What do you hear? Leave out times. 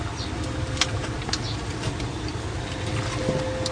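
Young puppies' claws scratching and tapping on wooden boards as they toddle, small scattered clicks over a steady low rumble. A few long, thin, steady whining tones come and go.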